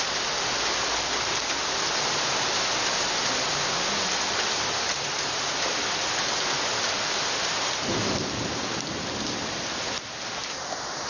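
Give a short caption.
Heavy rain pouring onto a street, parked cars and pavement: a steady, dense hiss of a downpour.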